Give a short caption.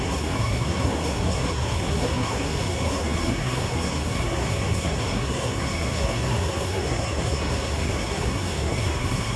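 Steady, loud machinery drone with a heavy low hum and a few steady high whines, the running background noise of a ship's engine room.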